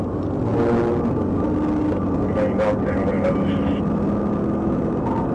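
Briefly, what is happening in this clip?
Police car horn sounding over the cruiser's road and wind drone.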